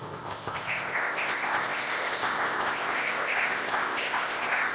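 An audience applauding, loud and steady.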